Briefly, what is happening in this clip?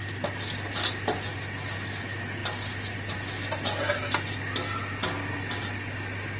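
Metal bowl and spoon clinking and tapping against a large metal cooking pot as rice is added to boiling stock.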